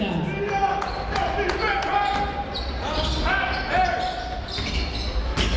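Live basketball game sound in a gym hall: a ball bouncing on the court with repeated sharp knocks, short sneaker squeaks on the floor, and crowd voices over a steady low rumble of the hall.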